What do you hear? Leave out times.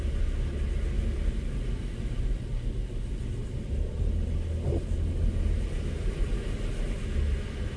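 A car driving on a snow-covered road: a steady low rumble of engine and tyres.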